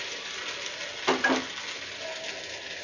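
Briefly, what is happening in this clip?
Rice, whole spices and freshly added moong dal sizzling steadily as they fry in a hot cooking pot.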